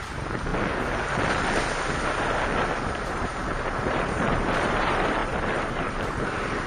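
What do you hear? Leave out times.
Wind buffeting the microphone: a steady rushing rumble that swells louder in gusts.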